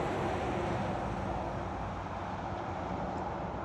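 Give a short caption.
Steady noise of motorway traffic going by.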